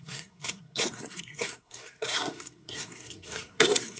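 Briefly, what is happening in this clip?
Metal spatula scraping and knocking against a steel wok while turning raw chopped pork knuckle through chili curry paste, with the wet squish of the meat being folded. Irregular clicks and scrapes.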